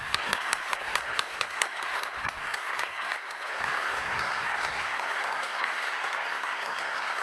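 Audience applauding. It starts with sharp, distinct claps close by, then thickens into full, steady applause about three and a half seconds in.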